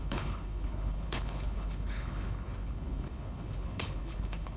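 Four short, sharp clicks and taps of fingers and fingernails on a cardboard tablet box as it is picked at to open it, the first about a third of a second in, another a second later, and two close together near the end.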